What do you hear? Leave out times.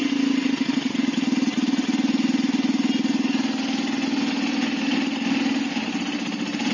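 Yamaha FZ-X's 149 cc air-cooled single-cylinder engine running at a steady idle.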